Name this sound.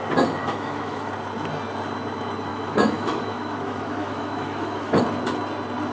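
printing press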